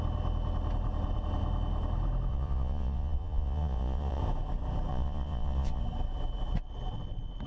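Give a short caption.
Piper Cherokee's four-cylinder engine and propeller running at low taxi power, heard from inside the cockpit.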